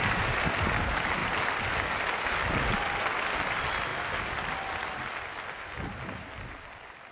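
Live concert audience applauding, fading out over the last two seconds or so.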